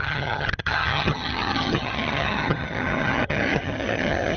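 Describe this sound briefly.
Water rushing and splashing over a waterproof camera sliding down a water slide, with repeated thumps as it bumps along the slide.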